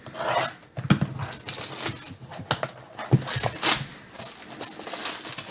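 Hands crinkling and tearing the plastic shrink wrap off a cardboard box, irregular crackling with a few knocks as the box is handled.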